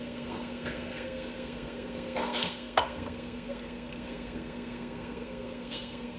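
Eating utensils clinking against dishes: a few light knocks, with a louder cluster of clinks about two and a half seconds in, over a steady low hum.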